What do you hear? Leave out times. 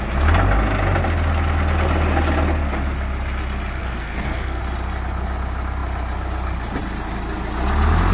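John Deere 410C backhoe loader's four-cylinder diesel engine running, revving up several times.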